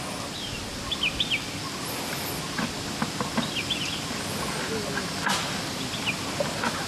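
Outdoor forest ambience with small birds giving short chirping calls on and off, and a few faint ticks. One sharp crack about five seconds in is the loudest sound.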